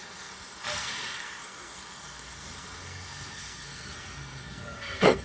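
Narrow-gauge steam locomotive hissing steam at rest, with a stronger surge of hiss about half a second in. Near the end comes a brief loud pitched call, the loudest sound here.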